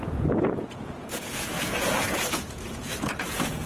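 A thump about half a second in, then crinkling and crunching of plastic bags of ice being handled in a pickup truck bed, with scattered sharp clicks.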